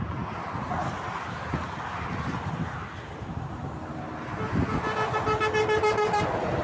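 A vehicle horn sounds for about two seconds, starting about four and a half seconds in, as one steady pitched blast over the rush of passing highway traffic. There is a brief thump near the start.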